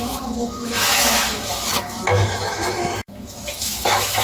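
Roasted semolina being scraped off a plastic plate with a wooden spatula into hot sugar syrup in a pan, with rasping scraping sounds and a sharp knock about two seconds in. Near the end, the wooden spatula stirs the wet semolina around the pan in quick scraping strokes.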